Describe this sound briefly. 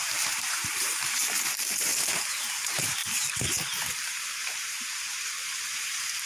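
Creek water running steadily, with occasional thumps and rustles of footsteps and brush.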